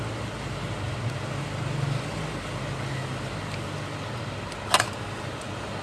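Steady low background rumble, with one sharp click about four and a half seconds in.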